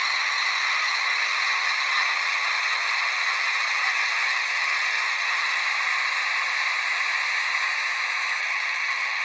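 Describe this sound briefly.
Märklin E93 HO-scale model electric locomotive hauling coal wagons along the track.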